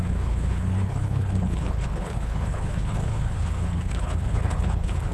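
Steady low rumble of a car driving in heavy rain, heard from inside the cabin, with scattered ticks of raindrops hitting the windshield and roof.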